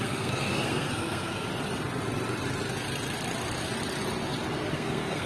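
Street traffic: the small engines of passing three-wheeled auto-rickshaws and motorbikes running, a steady mixed noise with no single event standing out.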